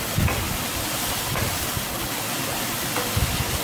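Onion, capsicum and tomato masala sizzling gently in a non-stick frying pan as a wooden spatula stirs it, with a few soft knocks of the spatula against the pan about a second apart.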